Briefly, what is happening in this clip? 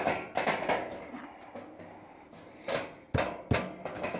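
Stainless stovepipe of a Camp Chef Alpine cylinder wood stove being pounded down by hand into the stove's flue collar.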